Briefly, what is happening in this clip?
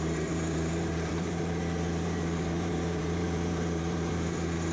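John Deere 1025R compact tractor's three-cylinder diesel engine running at a steady speed as the tractor drives, a constant drone that holds one pitch throughout.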